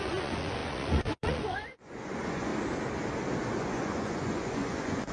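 Steady rushing noise of torrential rain and floodwater pouring through the streets, broken by brief gaps where the footage cuts.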